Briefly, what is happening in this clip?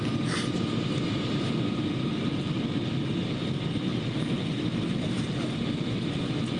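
Steady cabin noise of a Boeing 777-200 on its approach to land.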